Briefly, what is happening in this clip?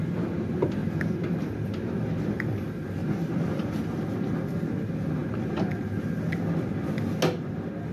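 Steady low machinery hum, with a few sharp metal clicks and knocks.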